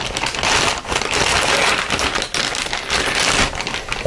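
Packaging rustling and crinkling in the hands as a parcel is opened: irregular rustles, the loudest about a second in.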